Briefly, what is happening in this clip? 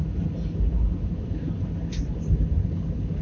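Airliner cabin noise on approach: a steady low rumble of engines and airflow, with scattered faint clicks over it.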